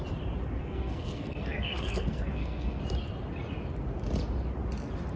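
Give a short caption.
Outdoor ambience.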